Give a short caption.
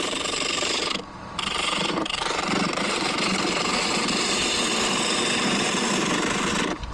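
Lathe gouge cutting a spinning glued-up hardwood furniture leg, which the turner takes for maple.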